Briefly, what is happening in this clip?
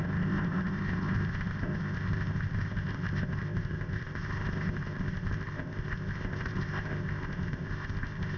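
2019 Can-Am Maverick Trail 800 side-by-side's Rotax V-twin engine running steadily while driving.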